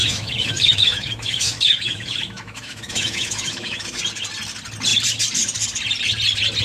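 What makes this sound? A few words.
budgerigar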